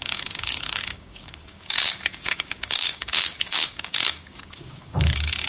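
NovoRapid FlexPen insulin pen's dose mechanism ratcheting, a fast run of fine clicks, while insulin is transferred from the pen into a pump reservoir. The click runs come twice, about a second at the start and again near the end, with a few short separate clicks and handling noises in between.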